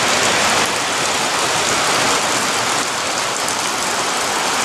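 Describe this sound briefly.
Heavy rain falling in a loud, steady hiss.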